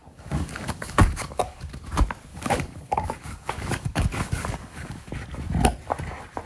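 A dog gnawing a dried lamb bone: irregular crunches and clicks of teeth on bone, one of the louder crunches about a second in.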